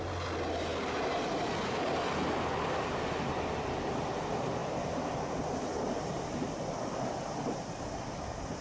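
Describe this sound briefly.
A train crossing a steel railway bridge, with wheel rumble and clatter on the girders.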